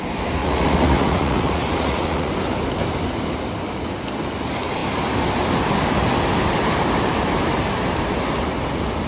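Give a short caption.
Pacific Ocean surf breaking and washing over a rocky shore.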